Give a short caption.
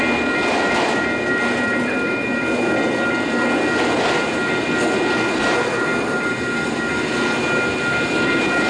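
Union Pacific freight train's autorack cars rolling steadily past, wheels rumbling and clattering over the rails.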